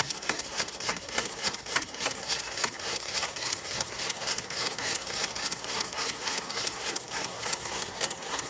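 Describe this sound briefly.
Vintage stationary engine with twin spoked flywheels running steadily, giving a rapid, even mechanical clatter of ticks and knocks.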